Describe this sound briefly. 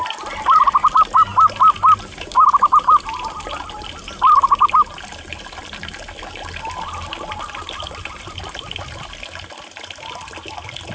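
Zebra dove (perkutut) cooing.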